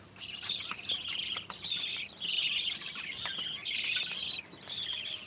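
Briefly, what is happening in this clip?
A flock of budgerigars chattering: a dense, unbroken stream of short high chirps and warbles from many birds at once.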